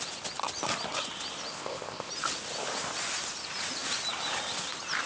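A bird calls a short, high note over and over, about four times a second, thinning out toward the end. Over it come light rustles of brush and a few sharp clicks as the shrubs are handled.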